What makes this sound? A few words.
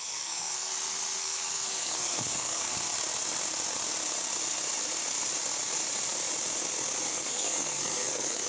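angle grinder chainsaw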